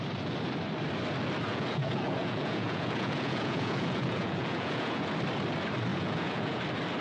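Masonry building collapsing: a loud continuous rumble and crash of falling stone, beams and rubble, easing off near the end.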